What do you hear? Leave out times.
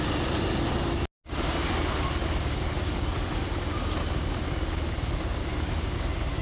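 Motorcycle riding on a rough dirt road: engine and road noise heard from on the bike, steady throughout.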